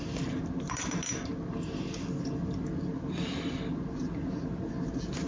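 A quick cluster of light clinks on glass about half a second in, with a brief high ring, over a faint steady background hum.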